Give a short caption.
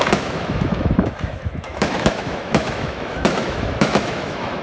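Aerial firework shells bursting overhead during a display.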